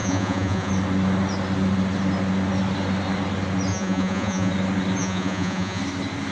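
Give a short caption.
Fischer's lovebirds chirping: short, sharp, high-pitched chirps, some single and some in quick runs of three or four.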